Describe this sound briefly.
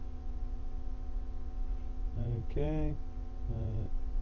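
Steady electrical mains hum, a strong low drone with a ladder of fainter higher hum tones above it, picked up by the recording chain. It carries on unchanged under everything.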